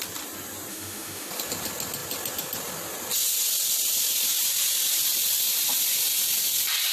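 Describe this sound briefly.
Steady machine noise with a low hum.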